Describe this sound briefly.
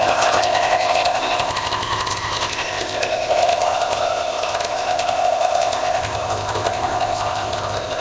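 G-scale model locomotive running on garden-railway track: a steady electric motor and gear whine with a low hum and light wheel clicking over the rail joints, growing louder and fading as the train passes.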